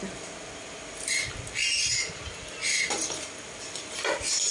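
Metal spoon stirring and scraping in a bowl: several short scrapes and clinks against the bowl's side, with one sharper click about three and a half seconds in.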